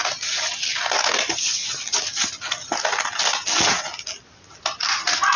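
Scissors snipping through a sheet of paper, a run of irregular rasping cuts and paper rustles with a short pause about four seconds in.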